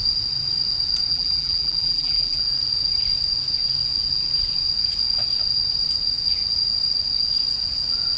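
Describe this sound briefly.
Insects trilling, cricket-like, in one steady high-pitched tone without a break, over a low rumble.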